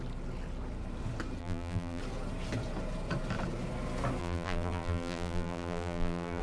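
Fishing boat's engine running with a steady low hum, with scattered knocks and clicks over it. Near the end the low drone grows louder and a faint whine comes in.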